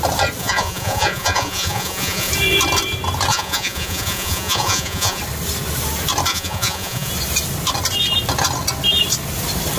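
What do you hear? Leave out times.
Steel spatula repeatedly scraping and clanking against a metal wok as vegetables are stir-fried, with quick irregular strikes and short metallic rings. A low steady rumble runs beneath.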